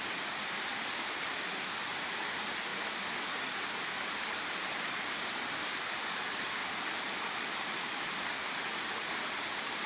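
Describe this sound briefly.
Small waterfall cascading over boulders into a shallow rock pool, a steady rushing of water.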